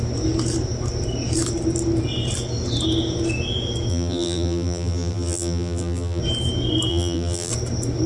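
Hermann's tortoise biting and chewing romaine lettuce: faint, irregular crisp crunches over a low hum. A few faint high chirps come around two and a half seconds in and again about six and a half seconds in.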